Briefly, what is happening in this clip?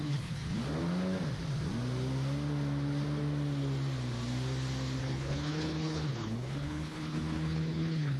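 Jet ski engine running hard at speed.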